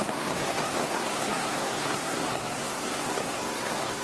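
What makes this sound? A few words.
rain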